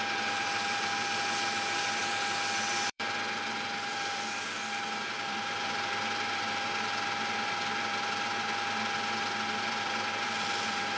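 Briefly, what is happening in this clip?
Metal lathe running with a steady gear whine while it turns a stainless steel taper.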